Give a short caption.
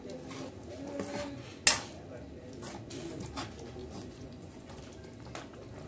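A spoon stirring a simmering stew in a metal cooking pot.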